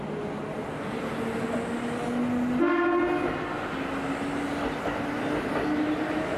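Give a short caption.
Kintetsu 2800-series electric train accelerating away from a station and passing into a tunnel.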